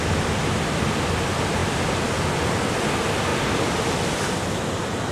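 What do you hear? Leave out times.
Ocean surf: waves breaking and washing up the shore in a steady rush.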